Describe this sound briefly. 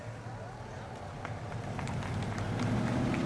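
Motor vehicle engines running on the road, with a steady low hum.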